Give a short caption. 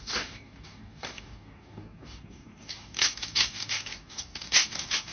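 A block of mozzarella cheese rubbed on a small hand grater.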